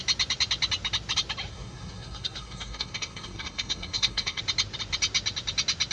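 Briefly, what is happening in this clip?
White-breasted waterhen calling.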